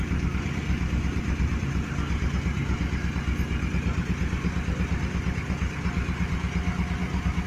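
1965 Dodge D200 pickup's engine idling steadily, with an even, rapid pulse.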